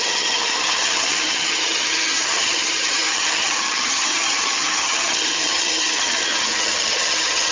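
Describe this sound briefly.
Electric mixer beating cream cheese frosting, its motor running with a loud, steady whine.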